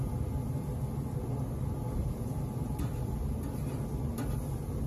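Steady low hum of a Weber SmokeFire pellet grill running, with two faint clicks of metal tongs against the grill grates about three seconds and four and a half seconds in as bacon strips are laid down.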